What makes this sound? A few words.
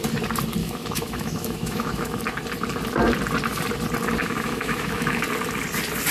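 simmering pot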